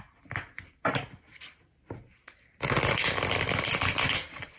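A deck of divination cards being shuffled by hand: a few scattered card taps and flicks, then from about three seconds in a fast, continuous run of shuffling.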